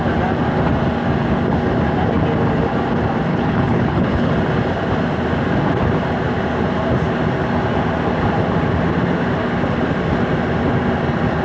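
Steady engine and road noise heard from inside a moving vehicle's cabin: a constant rumble with a faint low hum and no sharp events.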